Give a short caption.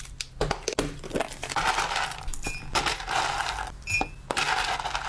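Hands packing dried hamster treats: plastic food-box lids clicking and snapping shut, small plastic bags crinkling, and dry treat pieces rattling and clinking against a glass jug as they are poured. The result is an irregular run of sharp clicks mixed with stretches of crinkling.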